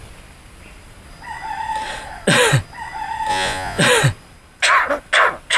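Caged Javan myna calling without words: a faint held whistle about one and a half seconds in, two loud calls that drop sharply in pitch, then a quick run of four short calls near the end.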